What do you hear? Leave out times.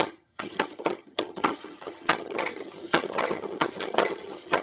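Hockey stick blade rapidly tapping and dragging a puck across concrete during stickhandling: a fast run of sharp clacks over a steady scrape. It starts with a few scattered taps.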